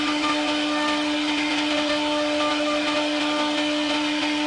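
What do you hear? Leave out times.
CNC router spindle running at a steady, unchanging pitch while its bit carves a relief pattern into a wooden door panel, the whine of the spindle over the rough noise of the bit cutting wood.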